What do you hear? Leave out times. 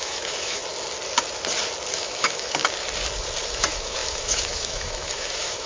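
Food frying in a hot pan: a steady sizzle with sharp pops and clicks scattered through it.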